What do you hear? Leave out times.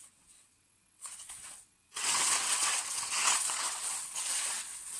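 Crumpled newspaper packing being gathered up and crushed by hand.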